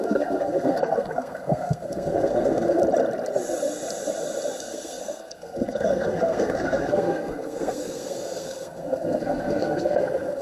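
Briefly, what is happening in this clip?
Scuba diver breathing underwater through a regulator: a short hiss on each inhale.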